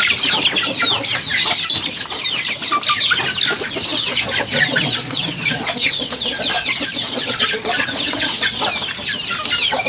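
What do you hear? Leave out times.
A flock of native chickens and chicks, with many high chick peeps over the hens' clucking as they peck and feed.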